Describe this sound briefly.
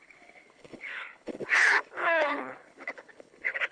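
Vultures calling.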